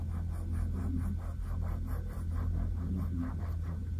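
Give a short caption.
Paintbrush loaded with fountain pen ink being stroked and dabbed across a paper swatch page.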